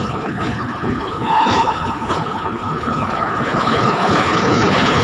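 A train of Indian Railways LHB passenger coaches running past, a steady rumble of wheels on rail with a few sharp clicks as wheels cross rail joints. A short high tone sounds about a second in.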